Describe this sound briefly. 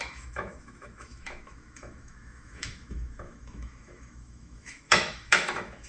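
A spray-foam gun being handled and worked against a metal breaker panel: scattered clicks and knocks.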